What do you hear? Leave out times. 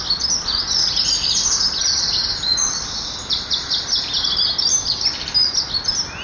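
Woodland songbird chorus: several small birds chirping and singing at once, overlapping, with a few fast trills.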